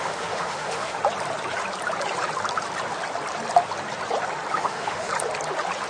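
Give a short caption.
Water trickling and babbling like a small stream, a steady rush dotted with many small irregular splashes.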